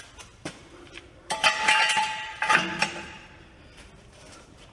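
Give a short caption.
Intermittent metal clunks and knocks, with chain rattle, from a heavy truck leaf spring pack being worked into place hanging from a hand chain come-along.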